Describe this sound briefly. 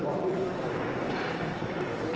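Indistinct voices echoing in a large hall.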